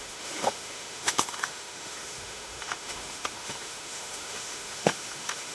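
Irregular footsteps on stones and leaf litter, heard as scattered short clicks and knocks, over the steady hiss of a small waterfall.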